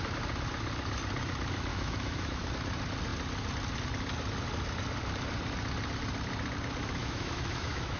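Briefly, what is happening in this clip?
Ferguson TE20 tractor's four-cylinder engine running steadily as it pulls a mounted plough.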